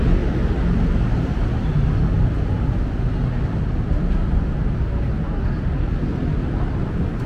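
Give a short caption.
Steady city street ambience: a continuous low rumble of busy road traffic, with indistinct voices of passers-by mixed in.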